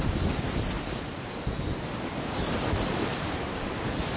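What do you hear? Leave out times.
Whitewater rapids rushing loudly around a kayak, heard close up from the boat, with brief splashes throughout.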